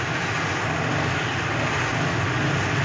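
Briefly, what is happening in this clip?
Small motorcycle engines running in a busy street, a steady low hum under a wash of street noise.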